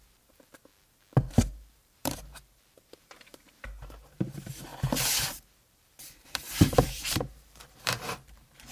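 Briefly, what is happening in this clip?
Close, irregular rustling and scraping handling noises in short bursts, with a few sharp knocks and low thumps.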